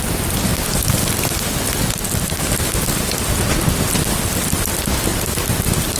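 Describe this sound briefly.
Split logs burning in a campfire, crackling with sharp, irregular pops over a low steady rustle.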